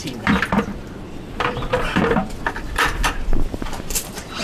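Scattered metallic clanks and knocks, a handful of separate sharp hits, as a metal oil-drain bucket is shuffled into place on gravel under the tractor's drain.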